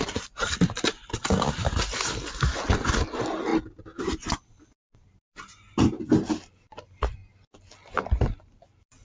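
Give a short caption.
A cardboard shipping case being torn open and unpacked: ripping of tape and cardboard in irregular bursts, with scrapes and knocks as the boxes inside are pulled out and set down.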